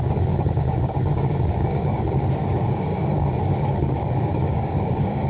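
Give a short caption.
Homemade waste oil burner firing, its oil fed by a pressure washer pump.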